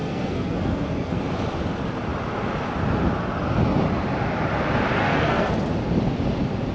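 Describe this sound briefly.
A car driving slowly, with steady tyre and wind noise.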